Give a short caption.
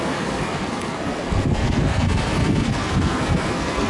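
Waves washing on a pebbly shore, with wind buffeting the microphone.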